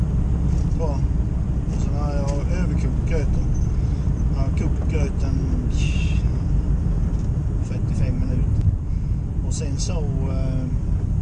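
Steady low rumble of engine and tyre noise inside a moving car's cabin, with a man's voice breaking in briefly several times.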